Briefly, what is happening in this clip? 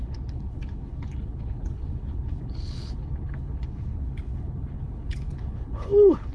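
A woman chewing sushi, with soft wet mouth clicks over a low steady hum.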